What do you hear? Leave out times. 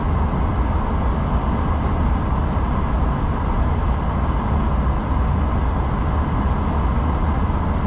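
Steady flight-deck noise of an Airbus A340-600 on the ground with its engines running: an even low rumble under a constant airflow hiss, with a faint steady whine.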